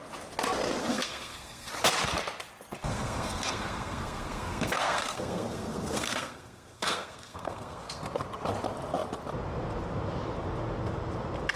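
Skateboard on concrete and pavement: wheels rolling, broken by a dozen sharp clacks of the board's tail popping, landings and the deck hitting the ground, the loudest crack about one and a half seconds in.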